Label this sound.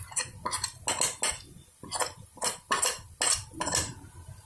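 cooking pot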